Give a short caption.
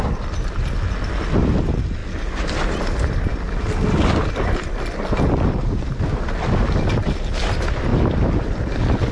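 Mountain bike descending a rough dirt singletrack: tyres crunching over dirt and rocks, with the bike rattling and knocking irregularly over the bumps, under a steady low rumble of wind noise.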